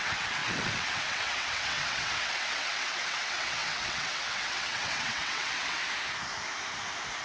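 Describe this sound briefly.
Water pouring over a dam spillway.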